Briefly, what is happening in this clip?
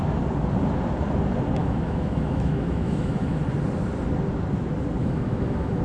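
Steady rumble of a train running at speed, heard from inside a passenger carriage: wheels on rails and the carriage's own running noise.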